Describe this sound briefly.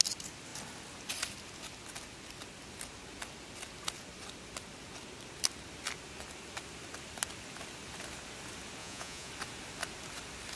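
Hand scraping and scratching through loose, dry soil in a shallow hole.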